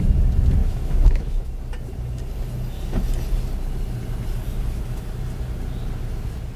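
Audi Q5 driving slowly over a rough dirt track, heard from inside the cabin: a steady low engine hum under a heavy rumble from the body and suspension, with a few sharp knocks from the uneven ground. The sound fades out near the end.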